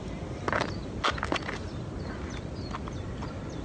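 Footsteps close to the microphone: a few sharp steps in the first two seconds, the loudest just over a second in, then only faint outdoor background.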